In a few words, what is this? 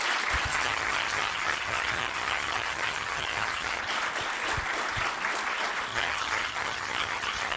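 applause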